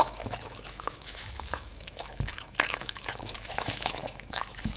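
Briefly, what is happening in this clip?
A dog biting and chewing a homemade carob cookie sandwich.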